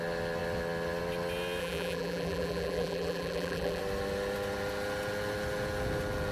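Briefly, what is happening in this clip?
Small motorbike engine running under way at a steady speed.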